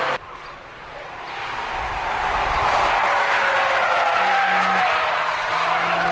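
Mazda RX-7 FD3S twin-rotor rotary engine running at high revs on track. The sound drops abruptly about half a second in, then builds to a steady loud run, its pitch easing slightly lower.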